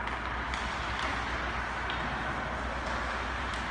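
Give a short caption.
Ice hockey shooting drill: sticks hitting pucks and pucks thudding into the goalie, a handful of sharp hits over a steady rink noise.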